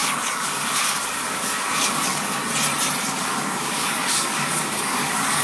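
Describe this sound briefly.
Propane weed-burner and rosebud torch flames burning with a steady rushing hiss, preheating a cast iron brake drum and steel plate to 500–750 °F before welding.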